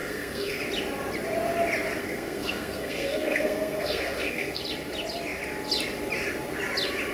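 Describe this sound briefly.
Small birds chirping repeatedly in quick short notes.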